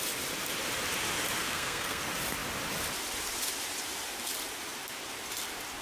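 Close rustling of leaves and stems and crumbling soil as hands dig a plant root out of the ground, a steady hiss with scattered small crackles.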